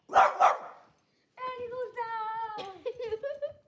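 A French bulldog barks twice in quick succession just after the start, loud and sharp. After a short pause comes about two seconds of a held, slightly wavering vocal sound at a steady pitch.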